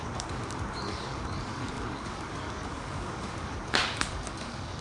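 Split firewood burning and crackling, with small snaps over a steady rush and one sharp, loud pop about three and a half seconds in, followed closely by a smaller one.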